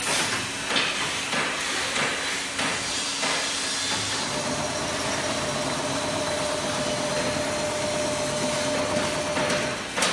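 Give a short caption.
Richpeace two-head bar tacking machine running: a steady mechanical whine in two long stretches over a constant hum, with clusters of sharp clacks and knocks between them.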